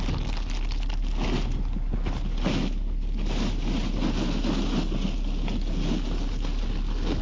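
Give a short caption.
A boat's engine running steadily with a low drone, with crinkling plastic bags and shifting ice coming and going on top as bags are handled in a cooler.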